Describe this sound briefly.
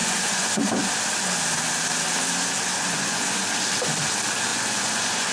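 Mushrooms, onions and sofrito sizzling steadily in a cast-iron skillet.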